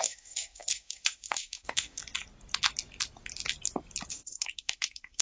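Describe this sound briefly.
A cat chewing and crunching diced cucumber and tomato close to the microphone: a dense run of quick, wet crunches and clicks.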